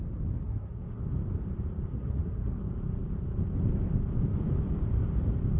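Motorcycle riding along an open road: a steady low rumble of wind on the microphone with the engine running underneath, getting a little louder about three and a half seconds in.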